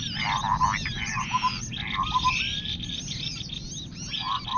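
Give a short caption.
Bird-lure (pikat) call track: a dense chorus of small songbirds chirping and twittering over one another without a break. A short, quick series of rapid low notes keeps recurring through it.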